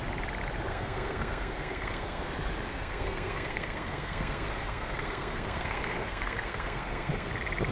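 Frogs calling in short trilled bursts, one every second or so and partly overlapping, over a steady hiss of falling rain.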